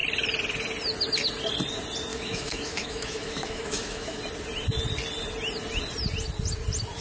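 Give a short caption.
Wild birds calling with short chirps over a faint insect drone.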